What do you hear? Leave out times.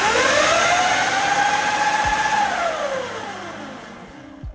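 Talaria electric dirt bike's motor and drivetrain revved hard, up to about 9,400 rpm.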